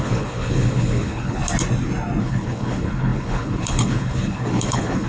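Computer mouse clicks, about four short sharp clicks with most coming in quick pairs, over a low steady hum.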